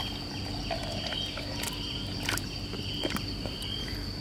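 Insects trilling steadily in a continuous high drone, with a second insect pulsing on and off. Over it come a few soft wet clicks and squelches as a plastic toy locomotive is pushed through liquid mud.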